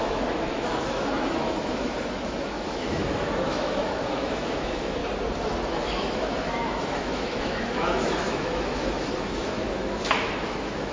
Sitting on the benches on the ground floor of the stairwell to Level 3, outside 'Samson and the Philistines'.
Tascam DR-40 with internal mics, X position